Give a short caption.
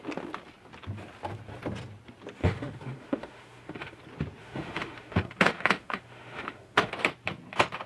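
Cardboard shipping box being unpacked.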